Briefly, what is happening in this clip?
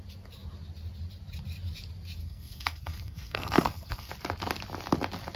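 A hand crushing a glitter-coated piece of purple reformed chalk into powder.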